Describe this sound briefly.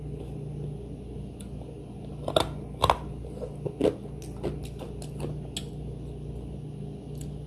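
Close-miked eating: a person biting and chewing, with irregular crunchy bites and sharp mouth clicks, a few of them much louder than the rest.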